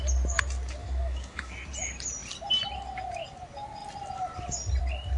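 Birds chirping: many short, high chirps together with a lower call that repeats as a series of falling notes. A low rumble comes and goes underneath, strongest near the start and end.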